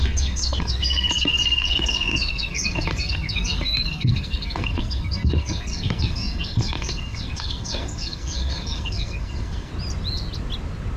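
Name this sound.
bird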